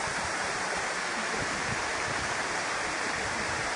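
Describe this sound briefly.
A steady rushing hiss of running water that holds level throughout.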